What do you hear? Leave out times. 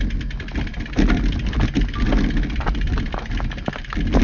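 A road bike clattering over a gravel trail, with many sharp clicks and knocks, over a heavy, steady rumble of wind buffeting the microphone.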